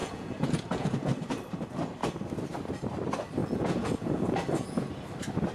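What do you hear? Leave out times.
Indian Railways passenger coach wheels clattering over rail joints and points on a curve, heard from the moving train: a steady rumble broken by irregular sharp clicks.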